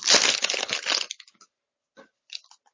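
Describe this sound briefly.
A trading card pack's wrapper being crinkled and torn open by hand.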